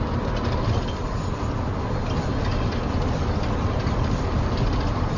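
Steady low rumble of a bus-based motorhome's engine and tyres, heard inside the cab while cruising at highway speed.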